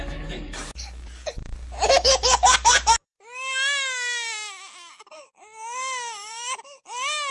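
Exaggerated comic crying: a short burst of rapid laughing about one and a half seconds in, then three long wavering wails that rise and fall in pitch.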